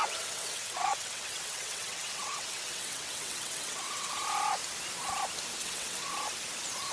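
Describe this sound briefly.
Coturnix quail hen giving short, soft call notes, about fifteen of them scattered irregularly, some in quick pairs.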